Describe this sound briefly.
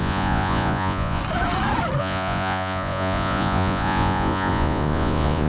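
Sur Ron electric dirt bike's motor whining, its pitch rising and falling as the bike speeds up and slows on the trail, over a steady low rumble.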